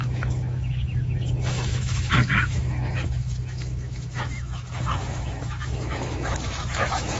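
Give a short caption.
Border Collies at play: faint short dog yips.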